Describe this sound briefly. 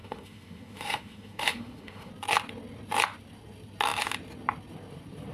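Kitchen knife slicing an onion on a cutting board.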